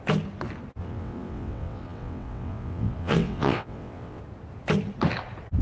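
Recurve bow shot three times in quick succession. Each shot is a sharp snap of the string on release, followed about a third of a second later by a second sharp hit as the arrow strikes the target. A low rumble comes near the end.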